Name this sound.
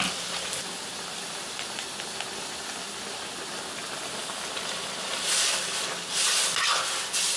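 wok frying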